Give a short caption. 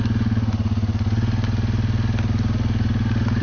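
ATV (four-wheeler) engine running steadily while riding on a rough trail.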